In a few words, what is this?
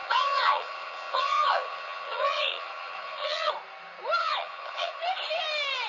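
voice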